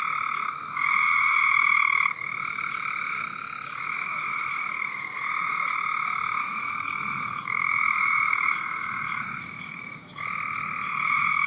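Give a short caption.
A chorus of frogs calling.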